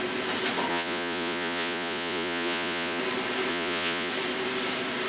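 R160 subway train pulling away down the tunnel, its running noise echoing steadily through the station over a low hum, with a sharp click about half a second in.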